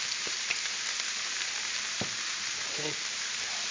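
Diced onions and garlic sizzling steadily in a nonstick skillet, with a few light knocks; near the end a wooden spoon starts stirring them through the pan.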